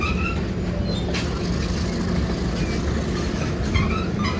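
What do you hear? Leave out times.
Passenger coaches rolling slowly past on the rails, wheels rumbling and squealing against the track.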